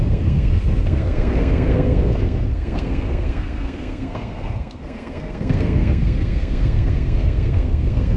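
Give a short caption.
Wind rumbling on the microphone of a camera carried on a mountain bike riding downhill, with scattered clicks and rattles from the trail.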